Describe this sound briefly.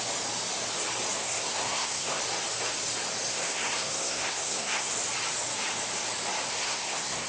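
Compressed air blowing steadily from an air blow gun over freshly vacuum-formed Kydex to cool it: a continuous loud hiss with a steady low hum underneath.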